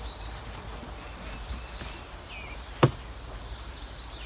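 Birds chirping in short, high calls several times over a faint outdoor hum, with one sharp click about three seconds in.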